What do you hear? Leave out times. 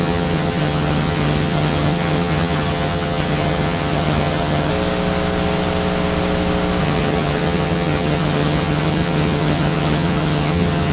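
Steady electrical mains hum, several pitched tones holding unchanged, over a constant layer of hiss; no game sounds stand out above it.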